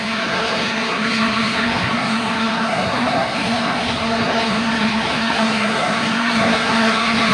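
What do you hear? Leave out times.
Claas Jaguar 970 forage harvester chopping grass at work, with a John Deere tractor running alongside: a steady mechanical whine with many overtones over the engine noise.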